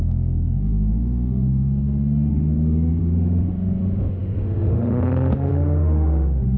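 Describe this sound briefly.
Mazdaspeed3's turbocharged 2.3-litre four-cylinder engine under acceleration, heard loud from outside the car. The revs rise and fall several times.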